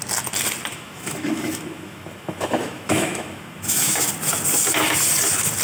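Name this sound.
plastic wrap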